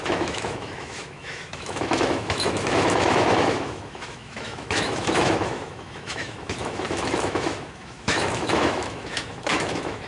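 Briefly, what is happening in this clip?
Fists in hand wraps punching a hanging canvas heavy bag, with sharp thuds at an irregular pace, some single and some in quick runs of several.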